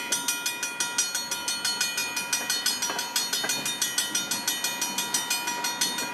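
Railroad crossing bell ringing in a rapid, even string of dings while a train of tank cars rolls past.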